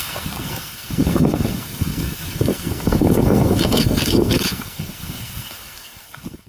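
Wind buffeting the microphone outdoors, a low rumble coming in gusts, which cuts off suddenly near the end.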